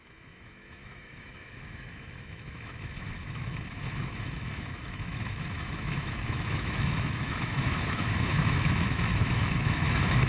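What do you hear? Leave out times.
Honda Forza 125 scooter's single-cylinder engine and the wind rushing past at road speed.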